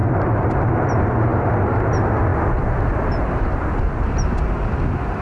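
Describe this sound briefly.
Strong wind buffeting the microphone with an unsteady low rumble, over the steady jet noise of an Airbus A350's Rolls-Royce Trent XWB engines as the airliner slows on the runway after landing.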